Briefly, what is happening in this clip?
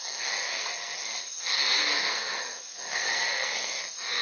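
A woman breathing heavily in pain.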